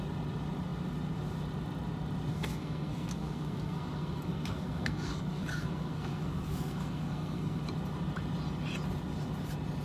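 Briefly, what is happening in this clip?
Steady low hum of a running vehicle, heard from inside the cab, with faint scattered clicks and rustles from signing hands and clothing.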